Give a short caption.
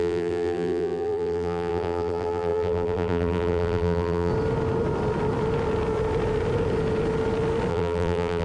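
FPV quadcopter's brushless motors and propellers whining at a steady pitch over a rush of wind.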